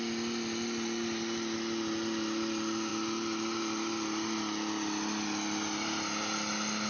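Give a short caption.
Turbo diesel engine of a pro stock Cub Cadet pulling garden tractor working hard under full load while dragging a weight-transfer sled. It runs loud and steady, its pitch slowly sagging as the load builds.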